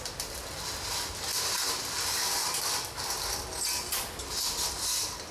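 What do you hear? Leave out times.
Dry noodle strands rustling against each other and the steel pot as a hand pushes a bundle down into hot water.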